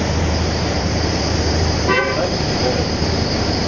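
A vehicle horn gives one short toot about two seconds in, over a steady low engine rumble of traffic and a steady high-pitched whine.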